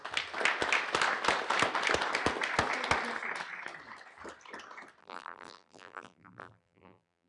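A crowd applauding, dense for about four seconds, then thinning to scattered claps that stop about six and a half seconds in.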